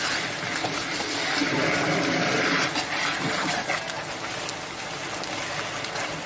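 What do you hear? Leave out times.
Garage fire burning, with a firefighter's hose stream spraying water onto it.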